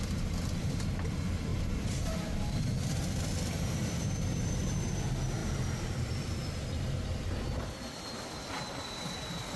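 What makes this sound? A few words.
truck engine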